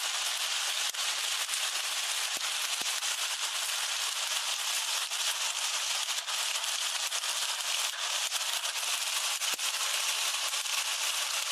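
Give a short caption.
Heavy hail pelting down with rain: a loud, steady, dense clatter of countless small hailstone impacts over a hiss, with no let-up.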